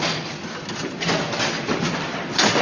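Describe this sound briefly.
Babyfoot (table football) match in play: irregular sharp clacks and knocks of the ball being struck by the players' figures and hitting the table walls, with the rods knocking. Similar clatter from other tables echoes through the hall.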